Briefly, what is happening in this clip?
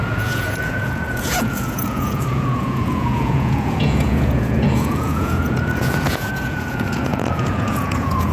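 Emergency vehicle siren wailing: a tone that rises quickly.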